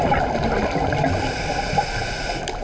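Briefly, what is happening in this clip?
Scuba diver breathing through a regulator, recorded underwater: about four slow breaths, each a hissing inhale through the regulator and a low burble of exhaled bubbles.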